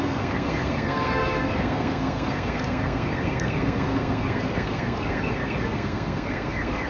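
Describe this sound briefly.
Steady hum of city traffic from a busy multi-lane road with buses and cars.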